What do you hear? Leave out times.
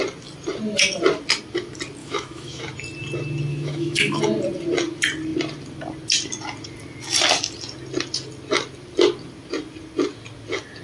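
Biting and chewing sweet corn kernels off the cob: many short, irregular crunches and clicks of teeth through the kernels, with chewing between bites.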